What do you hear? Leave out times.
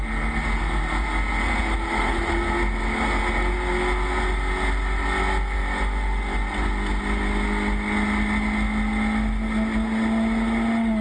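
Race car engine heard from inside the stripped, caged cockpit under hard driving, its pitch repeatedly climbing and falling as it accelerates and slows for corners, over loud wind and road noise.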